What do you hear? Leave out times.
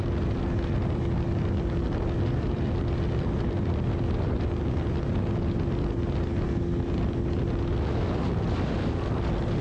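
Motorcycle riding at a steady cruise, its engine holding one steady note under dense wind rush on a helmet-mounted camera.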